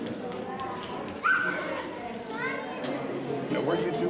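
Children playing and calling out in a large hall over steady background chatter, with one sudden high-pitched child's shout about one and a half seconds in.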